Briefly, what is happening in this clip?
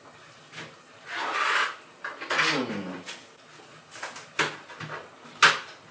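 Kitchen knife cutting through ripe plantain and knocking onto a cutting board.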